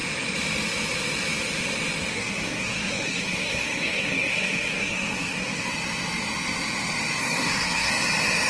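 Shellbot SL60 robot vacuum running on carpet at its maximum (level 4) suction: a steady fan hum with a high whine over it, getting a little louder near the end.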